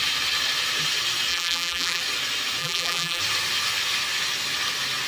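Chicken neck and chicken feet sizzling in hot oil in a frying pan, a steady hiss while they brown.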